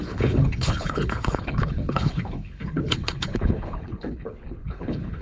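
Metal spoon stirring coffee in a metal camp mug, with clinks and scrapes against the mug, then a few high clinks a little after the middle.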